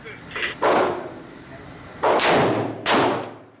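Three handgun shots fired in an indoor shooting range, each ringing on with the echo of the range. The first comes about a second in, and the other two follow closer together near the end.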